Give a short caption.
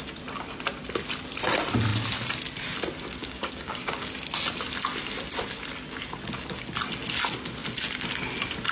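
Eating sounds: a person biting and chewing soft, fatty braised pork, with wet mouth smacks and many small clicks.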